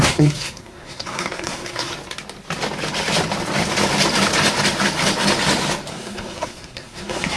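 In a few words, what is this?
bag rustling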